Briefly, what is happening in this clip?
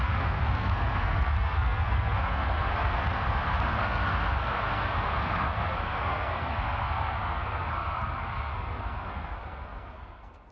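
Jet airliner's engines running at high power on a wet runway, a loud, steady rush of engine noise and spray.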